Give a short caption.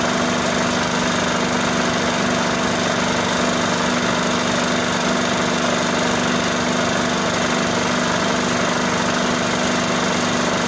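Cine film projector running: a steady mechanical whirr and hum that does not change.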